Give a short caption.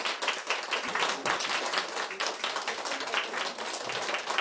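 A small audience applauding, many people clapping their hands at once.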